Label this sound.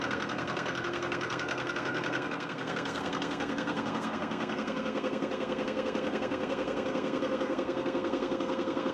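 tractor engine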